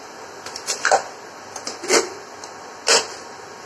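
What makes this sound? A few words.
clicks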